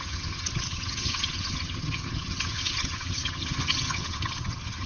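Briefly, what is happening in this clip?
Chopped carrots, green peppers and onion sizzling in oil in an open pot over a wood fire, with a spoon stirring and clinking in the pot now and then.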